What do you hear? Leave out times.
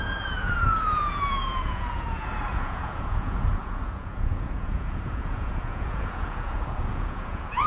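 Emergency vehicle siren: one wail that rises, holds.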